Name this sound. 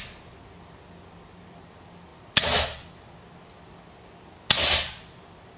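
air pistol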